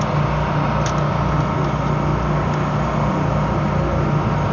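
Steady low mechanical hum in the background, with a few faint clicks from an Allen key working the motorcycle's lower triple clamp bolts.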